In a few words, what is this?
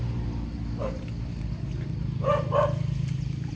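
dog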